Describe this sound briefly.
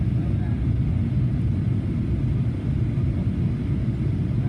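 Steady low rumble of engine and airflow noise inside the cabin of a Boeing 737-800 on approach to land, heard from a window seat beside its CFM56-7B engine.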